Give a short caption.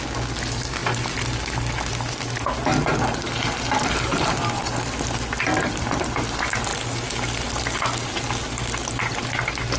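Beer-battered fish pieces sizzling and crackling as they deep-fry in a pan of hot oil, with frequent sharp pops and a few louder clinks of metal tongs against the pan.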